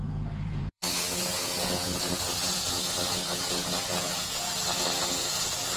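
Handheld laser cleaning machine's beam ablating the surface of a metal plate in a figure-eight scan: a loud hissing crackle with a steady buzz that starts suddenly about half a second in and stops sharply near the end. A low steady hum comes before it.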